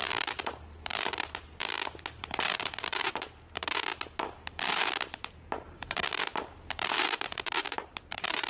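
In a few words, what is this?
firework cake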